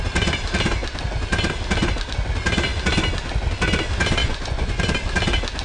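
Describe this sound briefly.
Passenger coaches of a train running past, their wheels clattering over the rail joints in a steady rhythmic clickety-clack.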